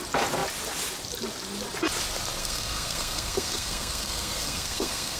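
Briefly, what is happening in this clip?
Food sizzling as it fries in oil, a steady hiss.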